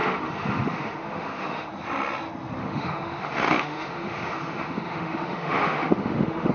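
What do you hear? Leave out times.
Align T-Rex 700E electric RC helicopter in flight: a steady pitched whine of motor and main rotor that shifts slightly in pitch.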